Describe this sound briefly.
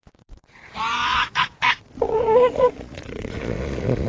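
Sea lions calling: a series of about half a dozen short, pitched cries that waver and glide up and down in pitch.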